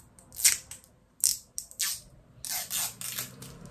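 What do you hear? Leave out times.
Thin protective wrapper being peeled and torn off a dropper bottle of face primer serum: a series of short crackles.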